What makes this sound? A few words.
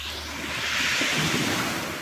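sea waves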